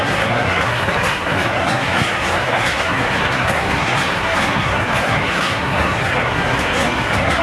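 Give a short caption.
Steady mechanical clatter of several antique stationary engines running at once, with many irregular sharp pops and clicks over a dense din.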